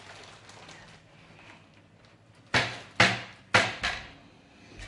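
Four sharp knocks in quick succession, about three seconds in: hard parts being struck or set down during work on an oven door.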